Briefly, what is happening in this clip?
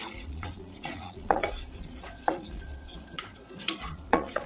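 A slotted wooden spatula stirs and scrapes cashew pieces around a nonstick frying pan, with many sharp clicks of spatula and nuts against the pan over a light sizzle of the cashews roasting in ghee.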